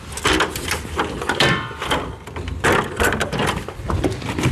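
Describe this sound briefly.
A fibreglass step ladder and tools being handled and set up against a pickup: a run of irregular knocks, clanks and scrapes.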